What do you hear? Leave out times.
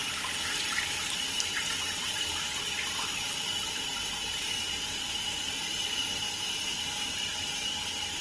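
Running water.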